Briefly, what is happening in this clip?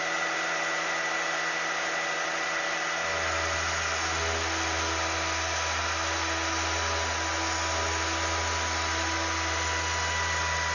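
5-axis CNC stone router cutting marble under a water coolant spray: the spindle runs steadily with a constant whine over a dense hiss of cutting and spraying water.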